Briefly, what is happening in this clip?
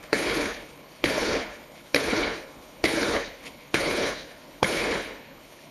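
Hand hammer blows on a hot silver bar against an anvil, drawing the bar out.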